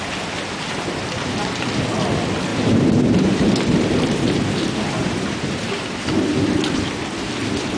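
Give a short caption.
Steady thunderstorm rain with thunder.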